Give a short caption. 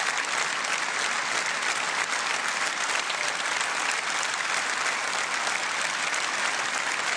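Sustained applause from a large standing audience, an even clapping that neither builds nor fades.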